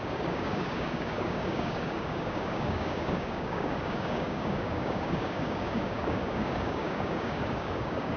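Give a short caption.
River rapids rushing steadily around a canoe being waded and dragged upstream through the current, with a few short knocks.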